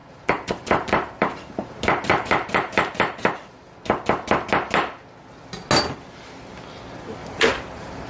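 Chef's knife slicing a red onion on a plastic cutting board: quick runs of cuts, about four or five a second, broken by short pauses. After the slicing stops come two single, louder knocks.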